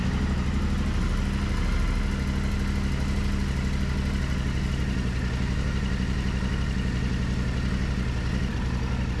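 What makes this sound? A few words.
motorcycle engine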